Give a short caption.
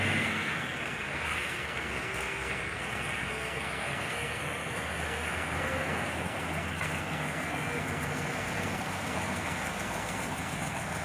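1992 Mercedes-Benz 1422 truck's V6 diesel engine running as the truck drives and manoeuvres, its pitch rising and falling with the throttle and gear changes.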